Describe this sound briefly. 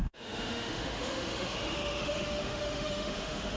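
Passenger train running, heard from inside the carriage as a heavy low rumble.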